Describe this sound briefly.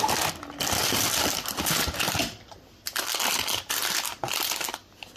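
A cardboard sweets box being handled and its perforated tab torn open.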